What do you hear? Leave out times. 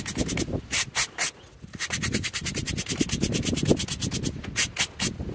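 Polyethylene push broom sweeping dry sand across concrete block paving, the bristles scratching in quick repeated strokes as the sand is brushed into the paving joints.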